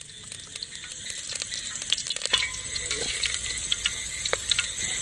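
Hot oil sizzling in a stainless-steel pot over a wood fire, with ingredients stirred in it by a wooden spatula, giving scattered clicks and scrapes over the steady hiss.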